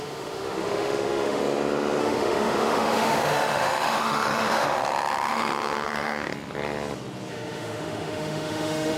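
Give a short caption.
Small racing ATV (quad bike) engines running and revving as several quads race past, the pitch rising and falling with the throttle.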